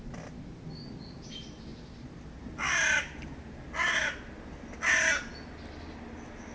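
A crow cawing three times, about a second apart, over a faint outdoor background.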